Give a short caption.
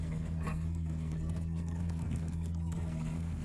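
Suzuki Jimny 4x4's engine running at a steady pitch, a loud low drone heard from inside the cab while driving.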